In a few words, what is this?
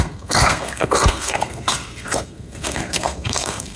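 slime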